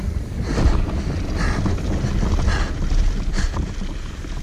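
Wind buffeting the microphone of a mountain bike's onboard camera as it rolls fast down a dirt trail, with steady tyre rumble on hardpack and a few sharp clacks from the bike over bumps.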